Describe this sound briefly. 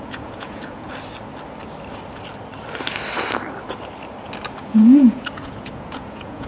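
Close-miked eating sounds: wet chewing and lip smacking with a scatter of mouth clicks, and three short slurps as blood cockle meat and sauce are sucked from the shells.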